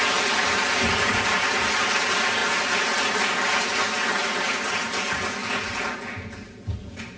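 Theatre audience applauding, dying away near the end.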